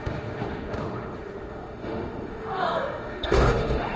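A basketball is dribbled at the free-throw line and shot. About three and a half seconds in there is one loud hit as the ball reaches the rim, over low gym chatter.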